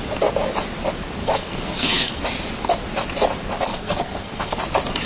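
A pen writing on a pad of paper: faint, irregular short strokes.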